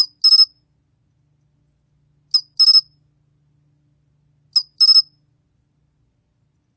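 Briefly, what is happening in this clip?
솔귀뚜라미 cricket singing, recorded at 21 °C: a short high chirp followed at once by a quick run of a few pulses.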